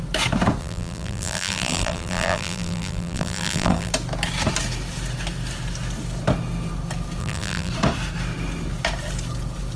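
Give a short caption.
A slotted spoon stirring crumbled cooked meat and crackers in a slow cooker's crock.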